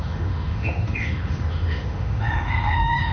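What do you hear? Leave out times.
A rooster crowing.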